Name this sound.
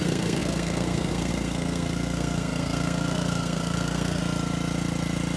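engine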